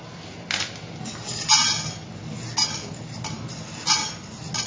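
Whole spices, fenugreek seeds among them, tipped from a plastic plate into a dry nonstick frying pan, landing on the pan in about four short clattering bursts, the loudest a little under two seconds in.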